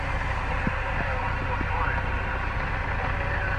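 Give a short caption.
Steady hiss of static from a CB radio's speaker with the squelch open, a little faint, unintelligible chatter under it, and the low hum of an idling truck beneath.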